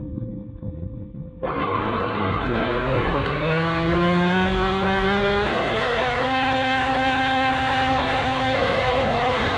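Wind buffeting the microphone, then, a little under two seconds in, the Radjet 800's brushless electric motor and pusher propeller start up right beside the microphone. Its whine climbs in pitch in steps, then holds steady at high throttle for launch.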